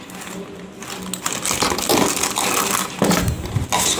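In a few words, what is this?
plastic packaging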